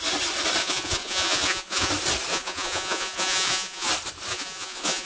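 Grey plastic mailer bag crinkling and rustling as it is opened by hand and the plastic-wrapped garment is pulled out, with irregular crackles and a sharper snap about one and a half seconds in.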